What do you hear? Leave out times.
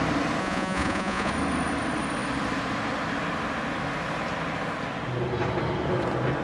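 City road traffic: cars and trams running along a wide street, a steady wash of tyre and engine noise.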